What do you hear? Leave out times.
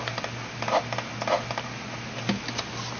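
Computer keyboard being typed on: faint, irregular keystroke clicks over a low steady hum.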